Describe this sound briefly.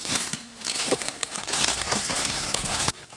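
Water sloshing and trickling as a container is dipped into a woodland pond and filled, in irregular splashes and pours.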